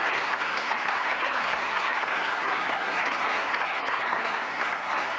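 A seated audience applauding, steady clapping from many hands.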